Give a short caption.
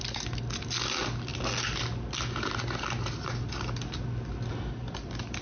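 Foil wrapper of a Topps Chrome trading-card pack being torn open and crinkled by hand.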